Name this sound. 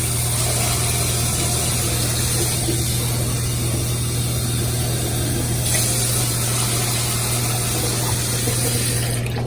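pouring water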